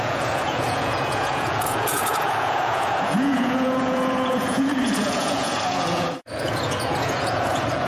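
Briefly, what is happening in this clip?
Basketball arena ambience: steady crowd noise with a basketball being dribbled on the hardwood court.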